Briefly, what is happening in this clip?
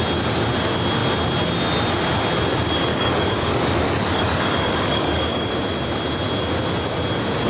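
Steel-mill furnace burning amid heavy industrial noise: a loud, steady rushing sound.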